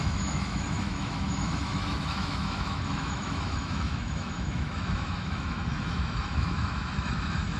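Freight train cars rolling past close by: a steady low rumble of steel wheels running on the rails as covered hoppers and centerbeam flatcars go by.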